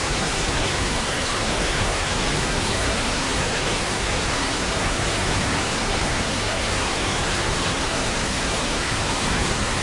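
Steady hiss of recording noise from the microphone, spread evenly from low to high pitches, with no other sound.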